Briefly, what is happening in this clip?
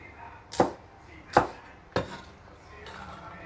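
Kitchen cleaver chopping green chilies on a bamboo cutting board.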